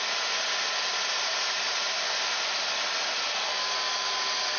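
Numatic Charles CVC370-2 wet-and-dry vacuum cleaner's 1000-watt motor running steadily under suction. A faint steady whistle joins in about three and a half seconds in.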